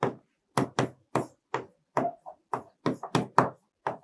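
A stylus tapping and clicking against the glass of an interactive touchscreen board as letters are handwritten: about a dozen short, irregular taps, roughly three a second.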